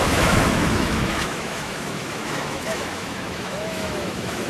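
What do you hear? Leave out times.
Small waves breaking and washing up a shingle beach.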